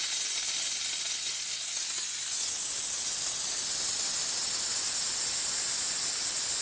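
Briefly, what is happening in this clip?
Steady, loud hiss of steam jetting from the two spray guns of an electric steam car washer.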